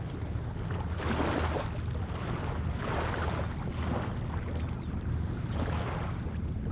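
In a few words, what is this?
lake waves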